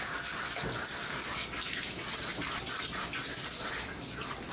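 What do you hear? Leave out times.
Water from a hose spray nozzle running steadily, rinsing the shampoo out of a wet dog's coat in a grooming tub, with spray splashing off the fur and into the tub.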